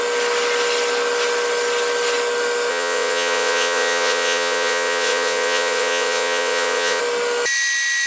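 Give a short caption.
Bench buffing machine running steadily, its wheel spinning while a guitar body is pressed against it to buff out the finish.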